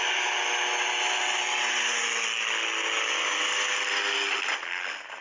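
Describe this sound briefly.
Small aircraft's engine running at high power.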